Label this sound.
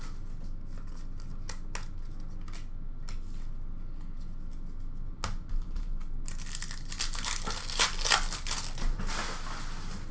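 card pack wrapper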